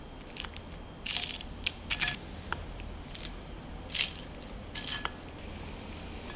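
A metal spoon scraping and pressing over a crisp shredded-potato crust on a ceramic plate, giving about four short, faint crunchy scrapes with a few small clicks between.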